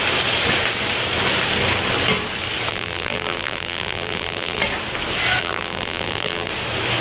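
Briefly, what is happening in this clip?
Curly green chillies sizzling as they fry in hot oil in a wok, half-cooked.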